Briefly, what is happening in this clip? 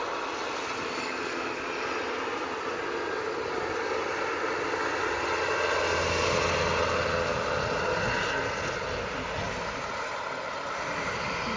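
Radio-controlled scale model helicopter, a replica of a Eurocopter EC135, flying and hovering: the steady whine of its motor and spinning rotor.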